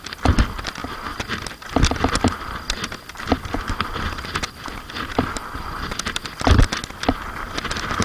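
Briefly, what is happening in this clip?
Mountain bike ridden over a dirt track with jumps and rollers: steady tyre noise on loose dirt and gravel, broken by irregular sharp knocks and rattles as the bike clatters over the bumps and lands.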